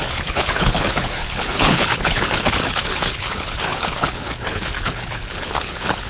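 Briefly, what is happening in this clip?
Mountain bike riding down a dirt trail: tyres running over dirt and stones and the bike rattling over bumps.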